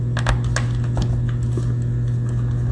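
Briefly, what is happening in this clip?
A few light clicks and taps from a small Phillips screwdriver working the battery screws inside an opened laptop, over a steady low hum.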